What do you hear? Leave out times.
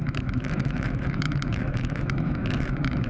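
Wind rushing over a bike-mounted action camera's microphone at racing speed, a loud, steady rumble, mixed with tyre and road noise and frequent small clicks and rattles from the bicycle.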